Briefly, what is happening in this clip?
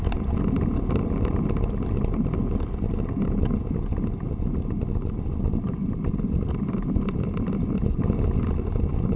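Wind buffeting the microphone of a bike-mounted action camera in its housing while a touring bicycle rolls along a paved road: a steady low rumble of wind and tyre noise.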